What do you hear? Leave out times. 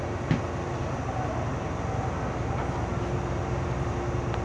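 Steady hum inside a Hong Kong MTR M-Train car standing at a platform with its doors open, from the train's onboard equipment.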